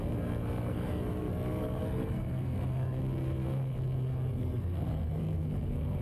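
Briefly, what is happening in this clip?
Audi R8 V10 Plus's 5.2-litre FSI V10 at full throttle, heard from inside the cabin.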